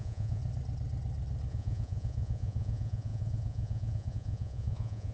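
Harley-Davidson touring motorcycle's V-twin engine running at low speed, a steady low pulsing sound.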